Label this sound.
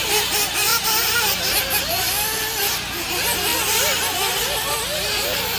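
nitro engine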